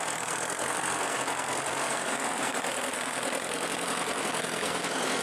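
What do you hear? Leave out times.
1953 Ford Jubilee tractor's four-cylinder gasoline engine running under load as it pulls a two-bottom plow through unplowed sod.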